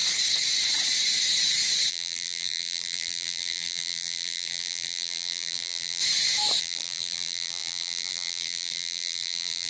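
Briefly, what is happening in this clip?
Steady, high-pitched chorus of insects droning without a break.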